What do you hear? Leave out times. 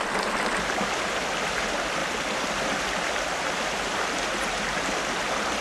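Shallow, rocky mountain creek running steadily over stones.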